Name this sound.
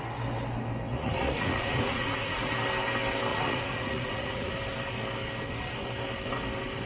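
snowmobile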